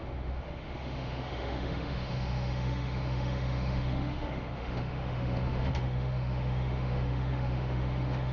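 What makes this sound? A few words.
excavator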